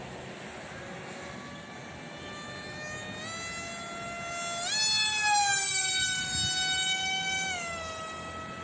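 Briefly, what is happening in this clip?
Radio-controlled Su-30 model plane's motor whining as it flies overhead.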